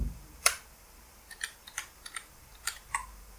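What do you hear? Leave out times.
Computer keyboard keys pressed one at a time with pauses between, sharp single clicks.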